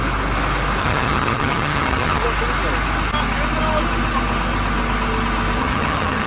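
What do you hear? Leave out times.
Vehicle engines idling with a steady hum, with people talking in the background.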